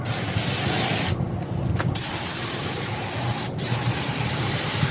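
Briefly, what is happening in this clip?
Gravity-feed air spray gun spraying epoxy primer onto a steel fender: a steady hiss of atomising air in repeated passes, broken by many short pauses and a few longer ones as the trigger is released.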